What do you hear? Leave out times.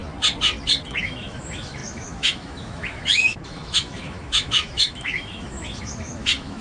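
Birds giving short, sharp calls over and over, often two or three in quick succession, above a steady low background rumble.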